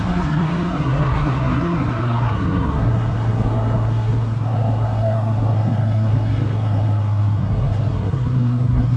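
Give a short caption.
Race car's engine heard from inside the cockpit, running at low, fairly steady revs that drift slowly lower, with steady road noise underneath.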